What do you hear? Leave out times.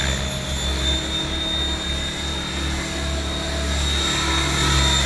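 Mikado Logo 600 electric RC helicopter in flight: a steady high whine over the rush of the rotor blades, getting louder and quieter as it flies about.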